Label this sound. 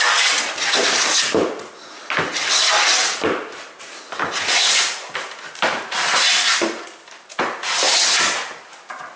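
card scraper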